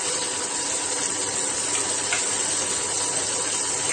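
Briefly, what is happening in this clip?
Onion-tomato masala with freshly added ginger-garlic paste sizzling steadily in oil in a kadai, over the steady hum of the induction cooktop. A few faint ticks.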